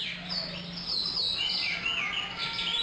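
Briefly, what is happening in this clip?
Domestic canary singing almost without pause, in fast, high trills and rolling phrases.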